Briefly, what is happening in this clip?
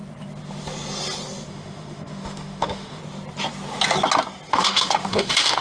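MIG welder laying short, crackling bursts of weld, stitch-welding upside down at a low setting to fill a hole in a steel wing lip.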